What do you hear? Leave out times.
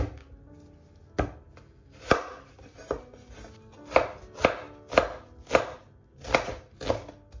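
Kitchen knife slicing a red onion on a bamboo cutting board.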